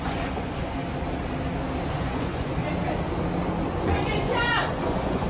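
Steady rush of wind and sea on the open deck of a moving ship. A single sharp knock comes about four seconds in, followed by a brief raised voice.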